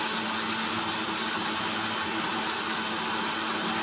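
Electric blender running at full speed, grinding soaked rice with a little water into batter: a loud, steady whirr with a constant hum. The rice had soaked only two or three hours, so the motor is under heavy load.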